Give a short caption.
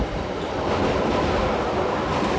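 A train running on the rails: a steady rush of wheel and track noise with a few low knocks.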